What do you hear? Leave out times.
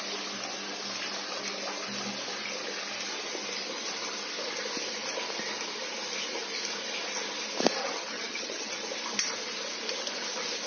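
Teckyo mini ceiling fan running: a steady rush of air from the blades over a low motor hum.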